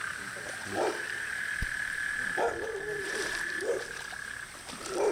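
Frogs calling from floodwater: a steady high trilling chorus, with four short, deeper croaks spread through it. The high trill fades out near the end.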